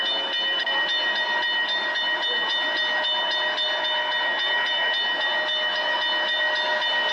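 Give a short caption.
Sound-equipped model train locomotive running.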